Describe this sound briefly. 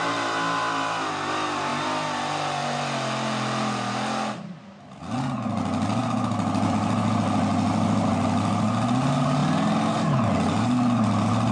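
Modified super stock pulling tractor engines running hard at high revs, the pitch rising and falling as the tractor drags the weight-transfer sled.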